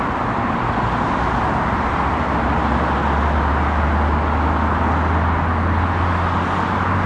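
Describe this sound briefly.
Twin Honeywell HTF7500E turbofans of an Embraer Legacy 450 business jet at takeoff power, a steady distant roar through the takeoff roll and climb-out. Road traffic rumbles underneath.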